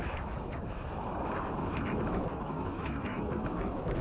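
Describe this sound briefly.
Shorebreak wave breaking over a GoPro-carrying bodyboarder: loud rushing, churning whitewater with wind buffeting the camera microphone.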